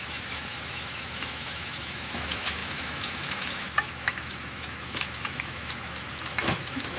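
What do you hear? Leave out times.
Batter-coated shiso leaves deep-frying as tempura in hot oil.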